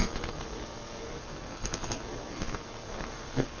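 A few faint computer mouse clicks, a close pair about two seconds in, over a steady low background hiss.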